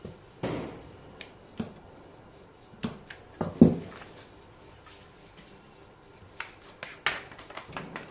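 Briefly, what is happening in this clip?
Tailoring scissors cutting out a pattern panel: irregular sharp snips and clicks with light rustling of the material being handled.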